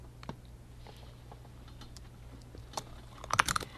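Light, scattered clicks and taps from a metal rod and pliers working a slug out of a ballistic gel block, with a quick run of louder clicks about three and a half seconds in.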